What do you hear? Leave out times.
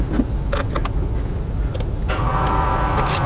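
Scattered light clicks and taps of hand tools on the plastic headlight housing and its mounts, over a low steady rumble.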